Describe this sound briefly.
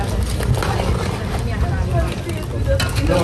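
Metal utensil stirring and clanking against a steel pot of crayfish cooking over charcoal.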